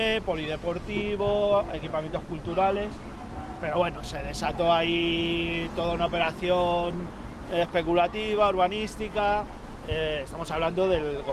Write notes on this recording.
Pacífico Puente Abierto - CC Daoiz y Velarde (antiguos Cuarteles de Artillería)